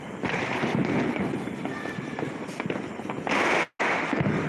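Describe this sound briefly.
Diwali firecrackers and fireworks going off all over the neighbourhood: a dense, continuous crackle of bangs and pops at varying distances.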